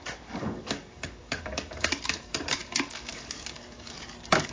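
Scissors tapping again and again against a hard Likit lick treat to knock out what clogs its centre hole: a quick, irregular run of light clicks, with a sharper knock a little before the end.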